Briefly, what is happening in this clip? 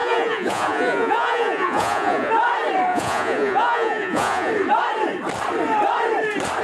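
A large crowd of mourners performing matam: many men chanting together while slapping their bare chests with their palms in unison, the sharp slaps landing in a steady rhythm over the chant.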